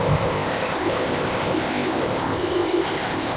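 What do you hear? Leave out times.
A pack of dirt Super Late Model race cars at racing speed around the oval, their V8 engines running loud and continuous. The engine pitch rises and falls as the cars go down the straights and through the turns.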